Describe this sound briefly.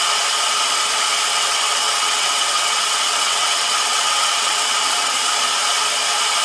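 Workshop machinery running with a steady, blower-like whir and hiss while a pepper mill blank turns on a wood lathe.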